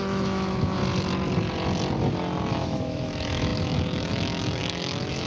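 Engine and propeller of a giant-scale radio-controlled model biplane in flight, a steady buzzing drone. Its pitch dips around the middle and climbs again as the model passes and banks.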